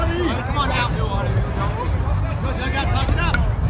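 Several voices talking at once, none clearly, over a steady low rumble.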